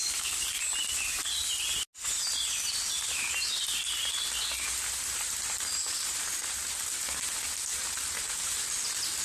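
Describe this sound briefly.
Steady rain falling in woodland.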